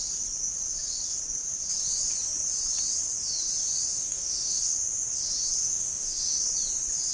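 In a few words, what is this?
insects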